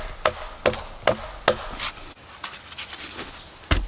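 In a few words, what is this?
axe chopping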